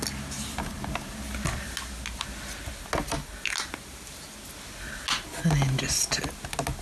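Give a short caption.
Irregular light clicks and taps, a dozen or so, from small crafting tools (stamps, magnets) being handled and set down on a stamping platform.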